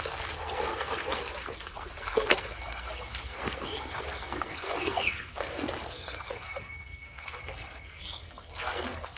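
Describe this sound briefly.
Splashing of a person wading fast through shallow, muddy pond water.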